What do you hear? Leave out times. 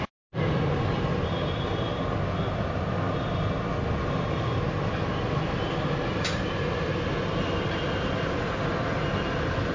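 Samosas deep-frying in a large kadai of hot oil.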